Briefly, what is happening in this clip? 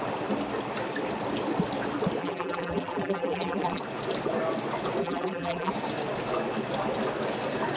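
Steady rush and splash of running water from aquarium filters and pumps, with small scattered drips and ticks.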